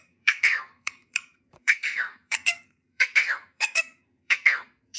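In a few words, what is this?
parrot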